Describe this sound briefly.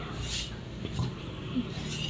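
Kitchen knife cutting pork on a chopping board: irregular sharp knocks against the board mixed with scraping and rasping strokes.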